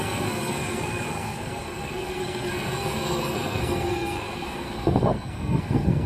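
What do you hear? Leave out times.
Stadler KISS double-deck electric multiple unit (DB Intercity 2) pulling out and running close past, its electric traction drive whining in steady tones over the rumble of wheels on the rails.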